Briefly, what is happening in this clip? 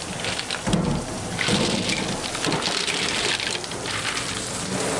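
Tap water running hard onto a heap of clams in a stainless steel sink, with shells clattering and scraping as they are scrubbed and stirred by hand.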